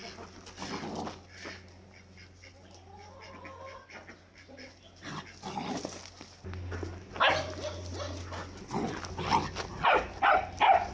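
Dog barking in play: one sharp bark about seven seconds in, then a quick run of about five barks near the end.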